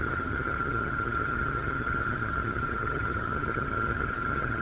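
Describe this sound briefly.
Steady hum of a boat engine heard underwater, with a constant high tone over a low drone.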